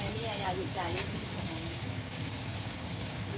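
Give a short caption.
Shrimp and garlic sizzling steadily as they are stir-fried in a stainless steel wok.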